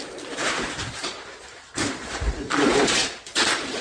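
Footsteps crunching and rustling over loose paper sheets and debris on a floor, irregular and louder from about halfway through.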